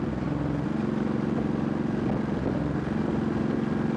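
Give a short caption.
Honda VTX cruiser's V-twin engine running under way.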